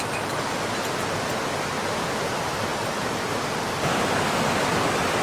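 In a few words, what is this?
river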